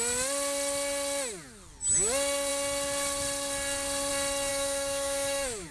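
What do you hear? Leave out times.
FPV quadcopter's brushless motors spinning up with a rising whine and holding a steady pitch, dropping away briefly.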